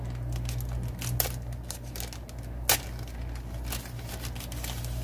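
Packaging being handled: paper and plastic rustling and crinkling, with scattered small clicks and one sharper tap about three seconds in, over a steady low hum.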